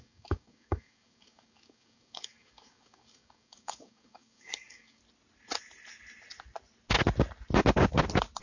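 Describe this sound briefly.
Guinea pigs chewing and crunching dried herbs: scattered short crunches.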